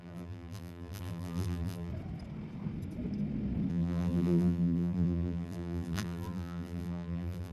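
A motor vehicle passing by: a low rumble that builds to a peak about halfway through and then fades. A single sharp click near the end.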